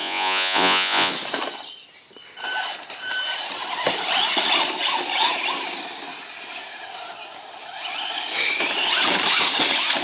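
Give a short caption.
Traxxas Slash 4x4 radio-controlled truck with a Castle Mamba Max Pro brushless system, its motor whining up and down in pitch as it is driven over dirt.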